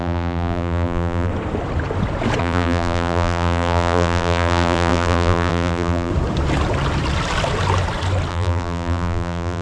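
Seawater washing and lapping against the rocks of a breakwater, a steady rushing that swells a little in the middle.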